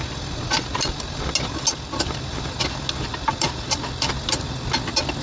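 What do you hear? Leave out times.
Wooden spatulas tapping and clicking against a frying pan as dried filefish strips are tossed and stirred.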